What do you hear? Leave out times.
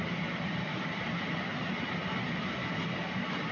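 Steady rumble of a commercial gas wok burner at high flame, with the sizzle of food deep-frying in oil in the wok.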